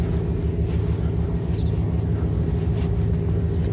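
A steady low rumble with an even level throughout, and a few faint ticks above it.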